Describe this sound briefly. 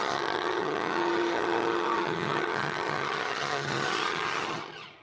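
Drag race car engines revving hard and held at high revs during a burnout at the starting line, with tyre smoke rising.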